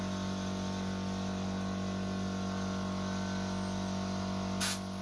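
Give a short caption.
Electric air compressor running with a steady hum.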